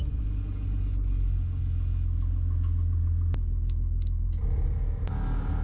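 A car's steady low rumble, with two sharp clicks, one about three and a half seconds in and one near the end.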